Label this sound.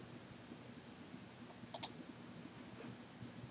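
computer mouse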